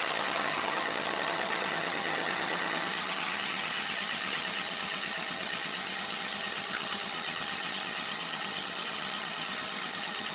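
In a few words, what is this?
car engine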